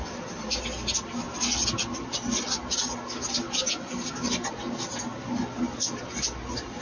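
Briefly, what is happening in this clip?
Small clear zip-lock plastic bag crinkling and rustling in the hands as a paper earring card is slid inside, in quiet, irregular little crackles.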